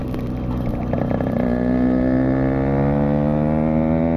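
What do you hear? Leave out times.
Yamaha RX-King's two-stroke single-cylinder engine being ridden: its pitch sinks as it slows.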